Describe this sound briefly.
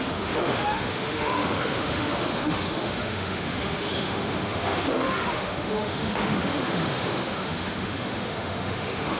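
Radio-controlled touring cars racing on an indoor carpet track: their electric motors whine, rising in pitch again and again as the cars accelerate past.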